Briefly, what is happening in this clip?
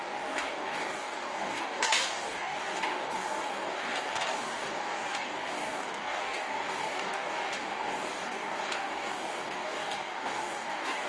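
G&E 20-inch mechanical shaper running.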